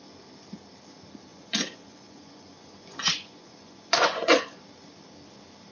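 Knife scraping avocado flesh out of its skin over a plate: four short scrapes, the last two close together a little past the middle.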